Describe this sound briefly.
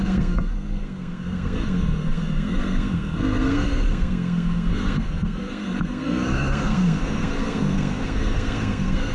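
2014 Honda CRF 250's single-cylinder four-stroke engine under race load, its pitch repeatedly climbing and dropping back as the throttle is opened and closed through the gears.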